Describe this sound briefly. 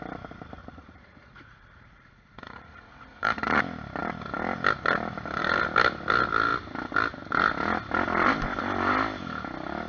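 Single-cylinder trail motorcycle engine (a Tornado 350cc) running under varying throttle, with frequent knocks and rattles over rough ground.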